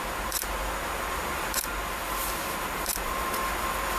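Distant approaching freight train hauled by an electric locomotive: a faint steady whine grows stronger near the end over a low background rumble. Three sharp double clicks sound at about one-and-a-quarter-second intervals and stand out above it.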